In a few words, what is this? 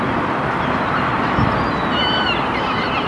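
gull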